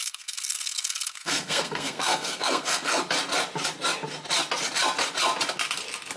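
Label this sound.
hacksaw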